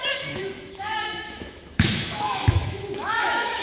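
A volleyball struck sharply about halfway through, then a low thud of the ball on the gym floor, among voices in a large echoing hall.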